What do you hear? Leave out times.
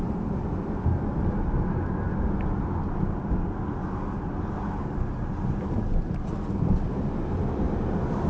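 Car driving slowly on city streets, heard from inside the cabin.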